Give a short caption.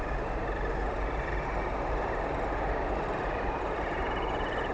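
Night-time outdoor ambience.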